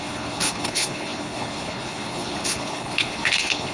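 Small fine-mist pump spray bottle of colour ink spritzed onto a rubber stamp in short hissy bursts: a couple in the first second, one past the middle, then a quick run of louder spritzes near the end.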